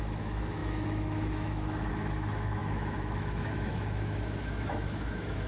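Diesel engine of a 2014 Ammann ARX26 tandem roller running steadily at a constant speed while the roller drives away.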